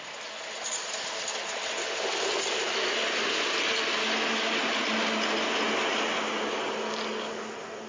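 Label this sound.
electric locomotive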